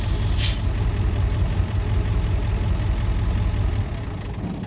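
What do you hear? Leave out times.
Kenworth K100 cabover truck's diesel engine idling, with air-brake hissing and puffs of released air.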